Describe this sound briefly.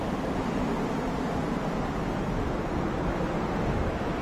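Water pouring over a dam spillway and rushing through a rocky river as white-water rapids.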